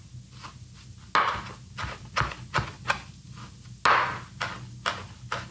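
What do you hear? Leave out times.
Chef's knife chopping fresh herbs on a plastic cutting board.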